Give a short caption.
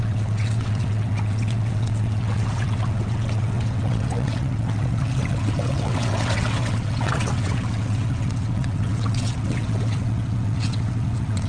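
Steady low engine hum. Faint scattered clicks and scrapes are heard over it.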